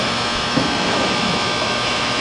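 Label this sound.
electrical hum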